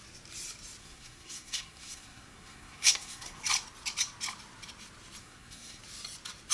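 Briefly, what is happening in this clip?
Wooden parts of a pasta drying rack being handled.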